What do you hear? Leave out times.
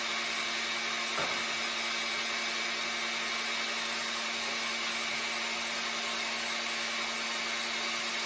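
Stand mixer running steadily at its highest speed, its whisk whipping egg whites as they near stiff peaks; a constant motor hum and whine.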